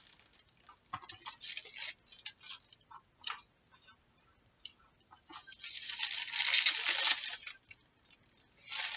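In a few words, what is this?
paper tearing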